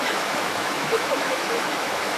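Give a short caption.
A shallow river running over rocks, a steady rushing of water.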